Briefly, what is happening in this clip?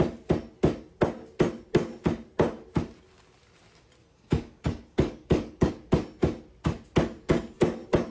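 Metal meat-tenderizer mallet pounding dried bread in a plastic zip-top bag against the countertop, crushing it into breadcrumbs.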